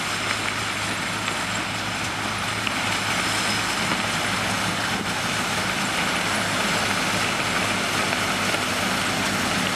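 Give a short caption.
Sugar cane harvester and the tractor hauling its cane wagon running steadily as they cut and load cane: a dense mechanical din over a steady low engine hum, growing gradually louder.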